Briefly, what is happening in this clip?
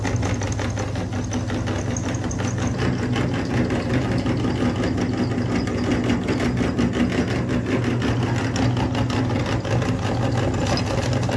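Motor-driven cast-iron meat grinder running steadily with a low hum, crunching sticks of chalk into powder, with a constant crackle of breaking chalk.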